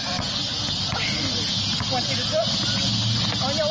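A basketball bouncing on an outdoor asphalt court, a few sharp thuds about a second apart, over a steady high drone of insects, with faint voices now and then.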